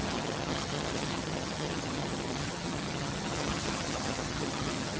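A large waterfall and its churning whitewater rushing in a steady, unbroken noise.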